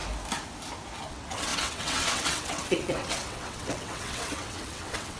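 Torn Christmas wrapping paper crinkling and rustling as a golden retriever carries it in its mouth, with scattered light clicks and scuffs. The rustling is busiest in the middle.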